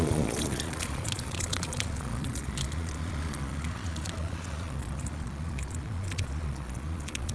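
Light splashing and lapping of water around a plastic toy car floating in a shallow pool: many small irregular crackling clicks over a steady low rumble.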